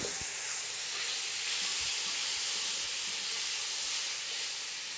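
Meat sizzling in hot oil in a steel wok: a steady, loud frying hiss that eases slightly toward the end. A few clicks of metal tongs against the wok come near the start and again about two seconds in.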